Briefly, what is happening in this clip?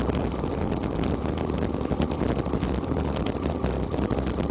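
Steady rush and rumble of wind on a bike-mounted action camera's microphone, with road-tyre noise, from a road bike riding at about 27 mph.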